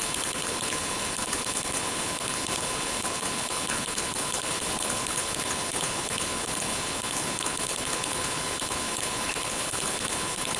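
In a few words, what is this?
computer mouse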